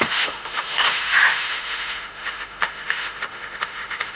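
Light handling sounds as a paper backing sheet is laid onto a polystyrene frame: soft rustling and scattered small taps and clicks, the sharpest about a second in.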